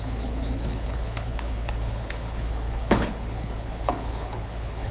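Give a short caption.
Scattered light clicks and knocks of PVC pipe and fittings being handled and dry-fitted, over a steady low hum.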